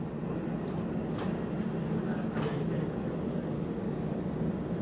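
Interior running sound of a Dm7 diesel railbus moving slowly: a steady drone and rumble, with a few faint clicks.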